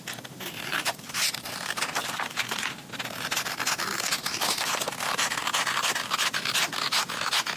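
Scissors cutting through a folded sheet of black paper: a run of short, irregular snips with paper rustling.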